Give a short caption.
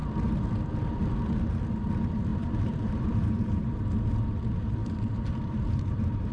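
Wind rushing over the microphone and tyre rumble from a bicycle ride, a steady low rumble with a faint steady tone near 1 kHz underneath.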